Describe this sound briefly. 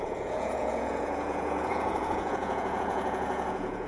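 Diesel engine of a wheeled T-150 tractor running steadily under load as it pulls a harrow and its wheels slip and churn in soft, muddy ground.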